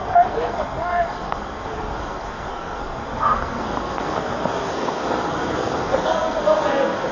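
Water rushing through an enclosed water slide tube as riders slide down it, a steady wash of noise, with short shouts near the start and again near the end.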